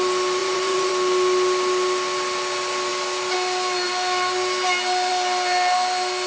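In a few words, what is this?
router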